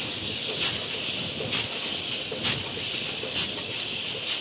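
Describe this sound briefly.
A cold heading machine (bolt former) running in production: a steady stream of sharp clattering strokes over a continuous hiss.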